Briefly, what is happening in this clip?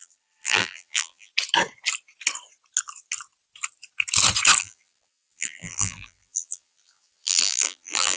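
Close-miked mouth sounds of a person chewing and crunching food: irregular short crunches and wet clicks with brief pauses.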